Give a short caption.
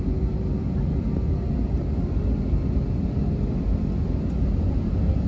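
Steady low rumble inside the cabin of an Airbus airliner, with faint voices in the background.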